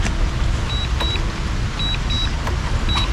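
DJI drone remote controller beeping in repeated pairs of short high beeps, about one pair a second: the return-to-home alert, given after the drone reached its flight distance limit.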